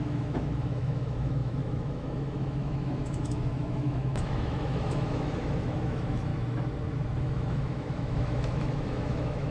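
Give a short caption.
Steady low drone of a sportfishing boat's engine running, with a few faint clicks of fishing tackle being handled.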